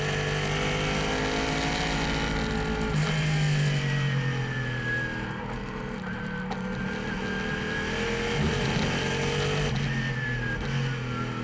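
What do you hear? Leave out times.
Trans Am TA2 race car's V8 engine, heard from inside the cockpit, running hard through the gears.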